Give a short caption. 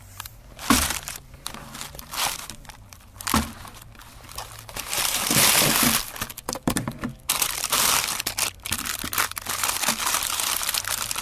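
Plastic ice cream bar wrappers crinkling and tearing as chocolate-coated ice cream bars are handled and unwrapped by hand.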